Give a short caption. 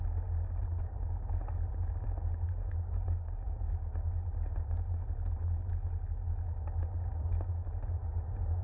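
Bicycle rolling over a wooden boardwalk, heard through a handlebar-mounted GoPro in its housing: a steady, loud low rumble of wind and tyre-on-plank vibration, with scattered light clicks and rattles.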